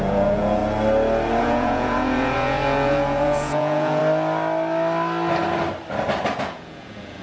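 Nissan 350Z's V6 engine making a wide-open-throttle pull on a chassis dyno, its revs climbing steadily for about six seconds. Then comes a short rough rush of noise as the throttle shuts, and the engine drops to a much quieter run.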